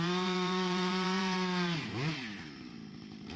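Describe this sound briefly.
Husqvarna 555 two-stroke chainsaw cutting pine.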